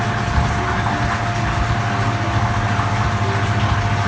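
A steady low hum with a thin, constant whine above it, unchanging throughout.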